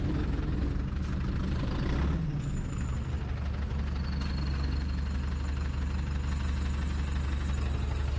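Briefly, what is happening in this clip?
The diesel engine of an LKT forestry skidder idling steadily.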